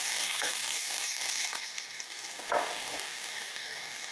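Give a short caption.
Garlic and onion sizzling in a miniature stainless-steel wok, with a small wooden spatula stirring and tapping against the metal in many short clicks.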